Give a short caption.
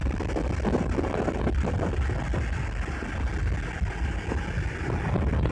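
Wind rumbling on the microphone of a moving motorbike, mixed with the ride's engine and road noise, steady throughout.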